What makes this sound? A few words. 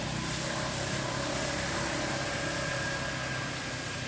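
vehicle engine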